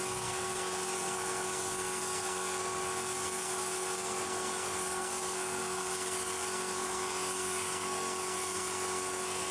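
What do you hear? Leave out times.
Air-fed gravity-cup spray gun hissing as it sprays green base-coat paint onto a motorcycle fuel tank, with short breaks where the trigger is let off.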